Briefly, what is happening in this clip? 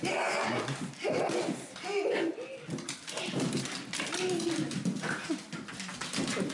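A pug barking as it chases a balloon, over many short, sharp knocks as the balloon is kicked and bounces on a hardwood floor.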